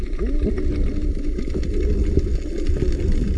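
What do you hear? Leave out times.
Underwater sound heard through a diving camera's housing as the diver swims: a steady low rumble of moving water with bubbling and gurgling, and a few sharp clicks.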